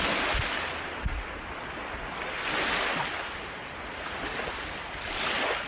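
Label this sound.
ocean waves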